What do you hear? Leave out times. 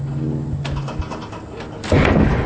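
Nails being driven into OSB roof sheathing on wooden rafters.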